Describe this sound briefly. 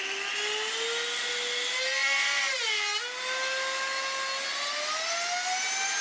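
3D-printed electric supercharger spinning up on its electric motor.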